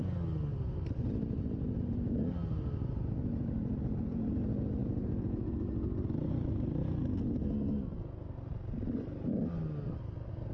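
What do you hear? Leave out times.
Dirt bike engine revving while riding.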